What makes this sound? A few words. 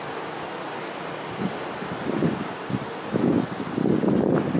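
wind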